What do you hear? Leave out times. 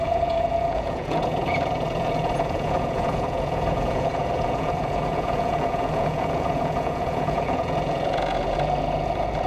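Go-kart engine running steadily while the kart drives, heard up close from the kart itself, its pitch wavering slightly.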